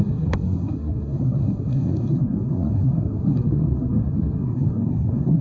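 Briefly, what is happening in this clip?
Car driving on the road, heard from inside the cabin.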